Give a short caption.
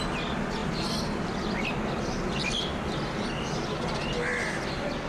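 Crows cawing and small birds chirping.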